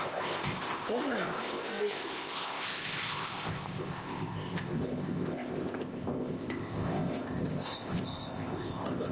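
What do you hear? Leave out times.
Race commentary voices over motor-racing sound.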